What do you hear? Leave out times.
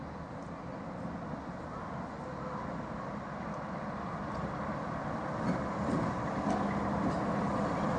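Class 45 'Peak' diesel-electric locomotive running on its own, its Sulzer twelve-cylinder engine growing steadily louder as it approaches.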